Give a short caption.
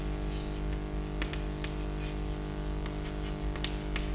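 Chalk writing on a blackboard: faint scratches and a few soft taps as a word is written, over a steady low hum and a thin high whine.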